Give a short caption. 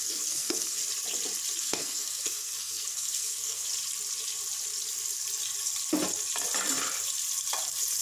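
Sliced onions sizzling in hot oil in an aluminium pressure cooker as they are tipped in from a plate and stirred: a steady frying hiss. Scattered knocks from the plate and spoon against the pot.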